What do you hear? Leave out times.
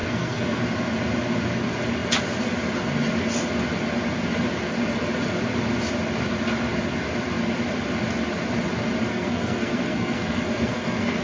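Steady low kitchen hum from a gas burner alight under a lidded wok of steaming food, mixed with a fan motor's hum.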